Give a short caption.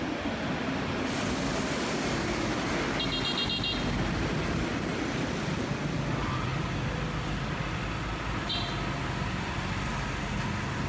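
Steady road-traffic rumble of passing vehicles.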